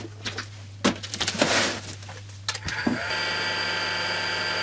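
Cardboard box being handled, with knocks, clicks and a louder scrape about one and a half seconds in. About three seconds in, a heat gun switches on and runs with a steady rushing noise, heating the box to soften the headlight's lens sealant.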